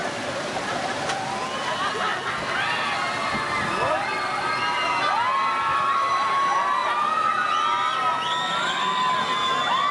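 A crowd of thrill-ride riders screaming together as their gondola swings and flips, many long high-pitched screams overlapping and growing louder a few seconds in, over the steady splashing of water fountains.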